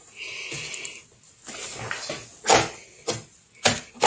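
Hands rubbing and pressing on the fabric cover of a soft ballistic panel: a short faint hiss, then four quick rubs or scrapes, the last the loudest.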